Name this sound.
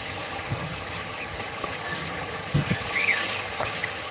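insect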